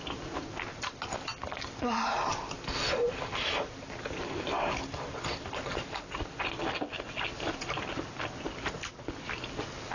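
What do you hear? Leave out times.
Close-miked chewing of budae-jjigae stew and rice.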